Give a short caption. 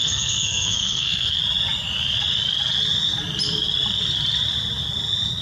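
A dense chorus of spring peepers: many high peeps overlapping into a continuous ringing, over a low rumble.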